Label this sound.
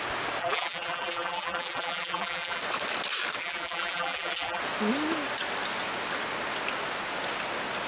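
plastic wrapper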